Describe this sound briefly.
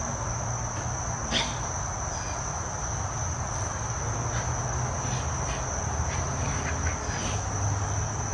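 Steady high-pitched chirring of a cricket chorus. Scattered light scuffs and thumps come from two dogs wrestling in loose dirt.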